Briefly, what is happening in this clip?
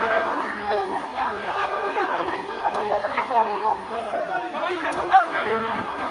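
Crowd chatter: many people talking over one another at once in a packed room, steady throughout.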